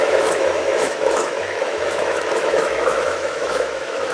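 Countertop blender motor running steadily at speed, chopping jalapeños as they are dropped into a cashew-cheese mixture.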